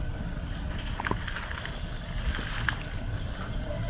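Low steady rumble of an electric commuter train, heard from inside the cab as it starts pulling away from the platform, with a few faint clicks.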